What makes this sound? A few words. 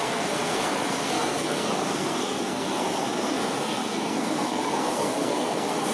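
background noise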